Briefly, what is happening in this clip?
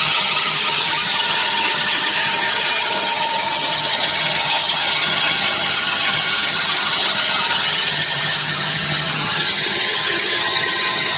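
Band saw running and cutting through a wooden board along a marked curve.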